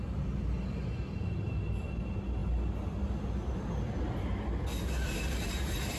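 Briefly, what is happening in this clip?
CTA 5000-series rapid-transit train pulling out of the station and running past along the platform, a steady rumble of wheels and motors.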